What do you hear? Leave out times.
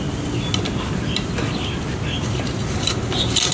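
Birds chirping now and then over a steady background hiss, with sharp clicks and taps from nylon trimmer line and a brush-cutter head being handled.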